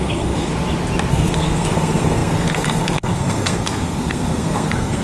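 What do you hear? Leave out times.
Mallard ducklings peeping.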